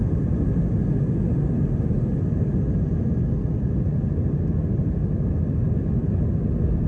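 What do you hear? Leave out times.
Steady, loud engine and airflow noise heard inside the cabin of an Airbus A320 at take-off thrust, running on unchanged through lift-off and the initial climb.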